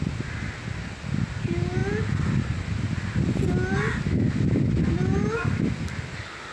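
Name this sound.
crow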